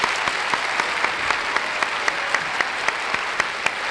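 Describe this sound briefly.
Studio audience applauding steadily, with individual sharp claps standing out from the dense clapping.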